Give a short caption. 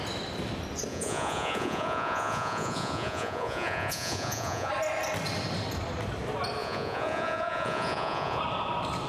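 Futsal being played on an indoor hard court: the ball is kicked and bounces off the floor again and again while players call out to each other, all echoing in a large sports hall.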